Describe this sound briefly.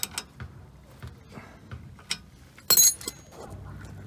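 Scattered metallic clinks and clicks of a socket ratchet and bolts as an exhaust bracket is refitted under a car.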